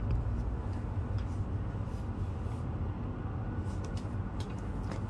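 Steady low background noise of a small room, with a few faint clicks and light rustles scattered through it.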